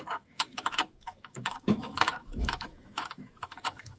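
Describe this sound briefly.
Irregular light clicks and taps of the metal shuttle against the shuttle race of a Kenmore sewing machine as it is worked into place.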